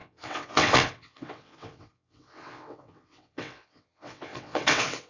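Headlight assembly being handled and worked free of a Jeep Grand Cherokee ZJ header panel: irregular knocks, scrapes and rattles of plastic parts. The loudest come about a second in and near the end, with a softer scraping in between.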